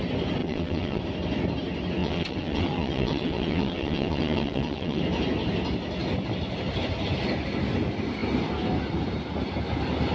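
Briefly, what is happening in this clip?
ALCO 12-251C4 V12 diesel engine of a Hitachi PHA-20 locomotive running steadily: a loud low rumble with fast, even pulsing.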